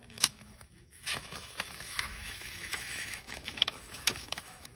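Paper rustling as a page of a comic digest is turned and the book is handled, with a few sharp clicks from fingers on the paper.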